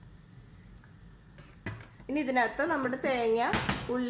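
Mostly quiet, then a sharp click about two seconds in and a louder knock near the end: kitchen clatter of a plastic oil bottle and a nonstick pan as oil is poured in and the bottle is put away.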